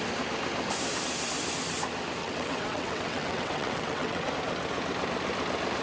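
John Deere Model A tractor's two-cylinder engine running steadily. A brief hiss of about a second sits on top of it about a second in.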